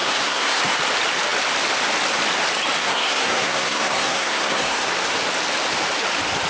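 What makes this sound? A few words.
stream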